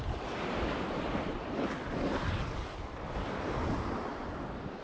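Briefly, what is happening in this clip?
Sea surf washing on a beach.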